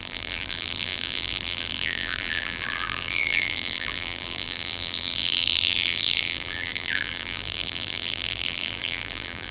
Скнятино, Тверская обл. - Sunrise on the Sknyatino Isle
Small island on the Volga river. Massive mosquitos attack. Birds singing contest. Frogs and reptiles moving in the grass.
Recorded with Tereza Mic System - Zoom F6
Тверская область, Центральный федеральный округ, Россия, 20 June 2021